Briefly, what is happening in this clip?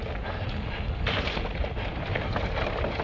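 Mountain bike descending a rough, rocky trail: wind buffeting the microphone over a steady low rumble of tyres on rock, with frequent knocks and rattles from the bike.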